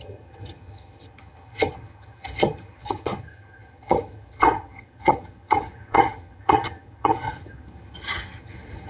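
Chinese cleaver chopping carrot on a wooden cutting board: about a dozen sharp chops, roughly two a second, after a quiet start, dicing thin carrot strips into small cubes. Near the end comes a softer scrape.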